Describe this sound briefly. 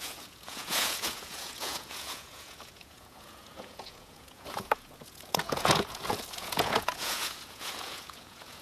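Dry leaf litter rustling and crunching in irregular bursts under footsteps and the handling of camp gear, with scattered sharp clicks and crackles.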